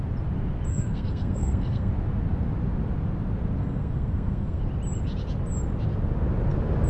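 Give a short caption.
Strong wind blowing through the bare branches of a birch tree in winter, a steady low rushing noise. Short, high bird calls sound again and again over it throughout.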